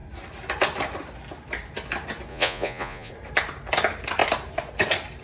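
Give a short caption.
Irregular clicks, clinks and knocks of small hard plumbing parts and tools being handled.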